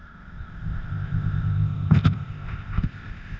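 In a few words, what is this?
boat engine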